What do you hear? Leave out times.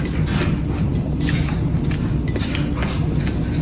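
Someone chewing crunchy som tam (spicy papaya salad), heard as irregular small crunches and crackles over a steady low room hum.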